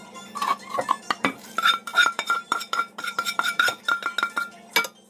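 Slotted spatula scraping and knocking against a metal frying pan and the rim of a cooking pot in quick, uneven clinks and scrapes as fish in yogurt sauce is scraped out onto rice. A ringing metallic tone sounds through the middle of the scraping, which stops about four and a half seconds in.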